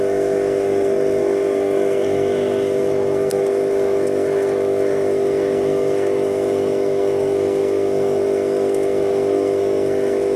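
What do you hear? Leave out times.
Steady hum of aquarium pump equipment, several steady tones running at a constant level.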